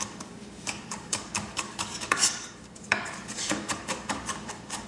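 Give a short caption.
Chef's knife chopping and mincing garlic cloves on a wooden cutting board.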